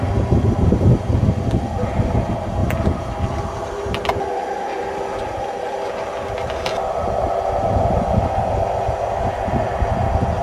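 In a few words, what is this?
vehicle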